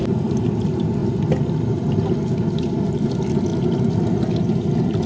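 Water poured from a plastic bottle into a large aluminium cooking pot of raw onions, spices and mutton tripe, splashing onto the ingredients, over a steady low rumble.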